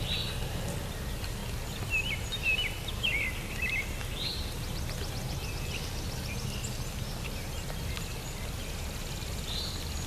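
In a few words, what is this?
bird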